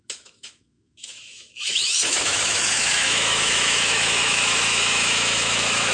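A few light clicks, then a cordless drill spins over a Troy-Bilt riding mower's engine, which catches about one and a half seconds in and keeps running steadily. The drill is standing in for an electric starter that has failed.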